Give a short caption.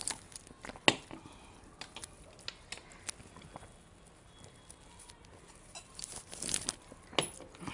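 Close-miked drinking from stemmed wine glasses.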